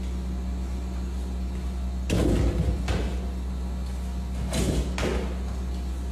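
A football being kicked and thudding against a tiled floor and wall: one loud thud about two seconds in, then several lighter ones, over a steady low hum.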